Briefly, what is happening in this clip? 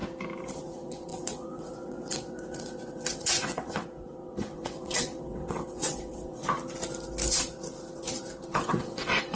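Irregular sharp knocks and taps of a knife and fingers on a plastic cutting board as garlic cloves are broken apart and peeled, over a steady hum.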